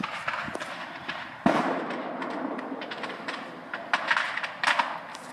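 A single sharp explosion bang from the fire about one and a half seconds in, ringing on briefly. A run of sharp pops and cracks follows in the last two seconds.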